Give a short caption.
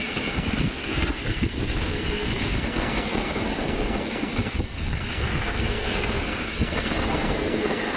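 Wind rushing over the microphone and a mountain bike's tyres rumbling over a dirt trail, with frequent knocks and rattles as the bike goes over rough ground.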